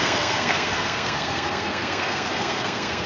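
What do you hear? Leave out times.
Big Thunder Mountain Railroad mine-train roller coaster running on its track: steady rumble and rattle of the cars and wheels.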